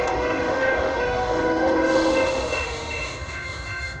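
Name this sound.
train horn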